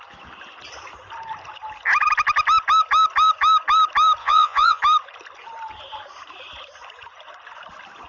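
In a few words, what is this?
zebra dove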